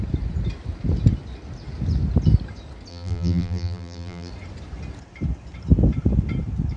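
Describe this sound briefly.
Wind buffeting the phone's microphone in gusts.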